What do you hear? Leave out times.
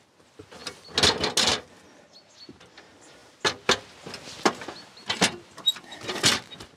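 Stepladder being shifted on stone paving and climbed in boots: a string of irregular sharp knocks and clatters.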